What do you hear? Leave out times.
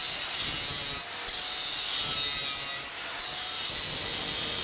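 Angle grinder with an abrasive disc grinding the steel of an old file, a steady high-pitched grinding rasp.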